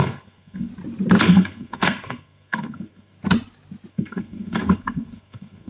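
Plastic rear housing of a TTLock smart door lock clicking and knocking against the door's metal mounting plate and spindle as it is pushed into place, a string of irregular taps with light rubbing between them.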